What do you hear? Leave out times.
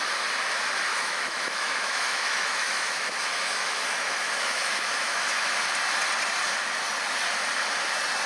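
John Deere 7760 cotton picker running as it picks cotton past the microphone: a steady, dense rushing noise from its engine and cotton-conveying fans, a little louder later on as it comes closer.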